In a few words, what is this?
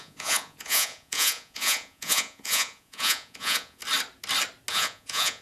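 file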